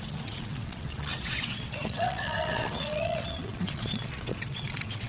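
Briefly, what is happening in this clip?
Steady low outdoor rumble with two wavering animal calls.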